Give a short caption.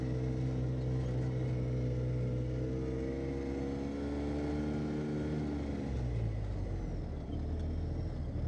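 2014 Arctic Cat side-by-side UTV engine running as it drives, heard from inside the open cab.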